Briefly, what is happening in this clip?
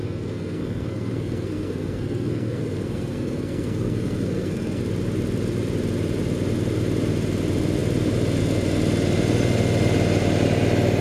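A 1/8-scale ride-on miniature train approaching; its running sound grows steadily louder as it nears.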